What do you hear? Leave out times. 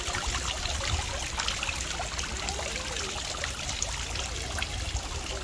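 Steady trickling and splashing of running water.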